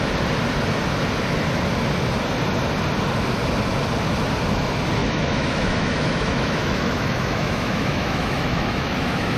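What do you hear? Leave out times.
Water pouring over a small waterfall, a steady rushing noise.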